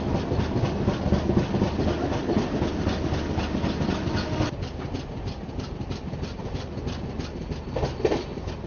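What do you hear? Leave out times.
Jan Shatabdi Express passenger train running along the track, heard from the open door of a coach. A steady rumble of wheels on rail carries a rapid clickety-clack.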